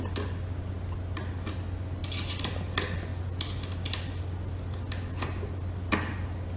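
Allen key turning a bolt into a chair's wooden leg frame: faint, irregular small metal clicks with a few short scrapes.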